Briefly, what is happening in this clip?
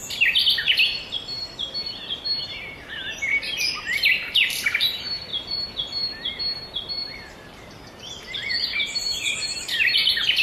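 Several wild birds singing and calling.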